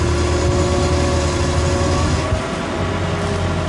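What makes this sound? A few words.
excavator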